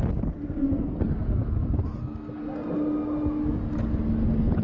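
Wind rushing and buffeting over an action camera's microphone as a giant pendulum swing ride swings, with a low rumble and a steady low hum from the ride.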